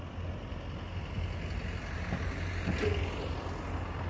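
Motor traffic on a city street: a steady low engine rumble with the hiss of passing vehicles, and one sharp click about three seconds in.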